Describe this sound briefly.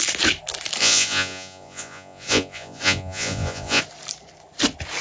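Large mass of glossy slime being squished, stretched and kneaded by hand, giving irregular sticky clicks, pops and crackles.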